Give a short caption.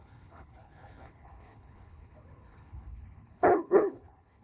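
Dogs play-fighting.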